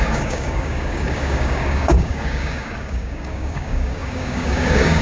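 Low, steady engine and road rumble heard inside a moving car, with a single sharp knock about two seconds in.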